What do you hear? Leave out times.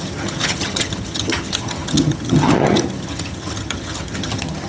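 Gloved hands working a tool at an engine's cylinder head: rustling and small metallic clinks.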